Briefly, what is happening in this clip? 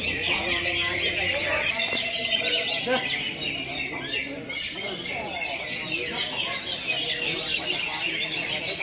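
Many caged greater green leafbirds (cucak hijau) singing at once: a dense, unbroken chorus of high, rapid chirps and trills, with people's voices murmuring underneath.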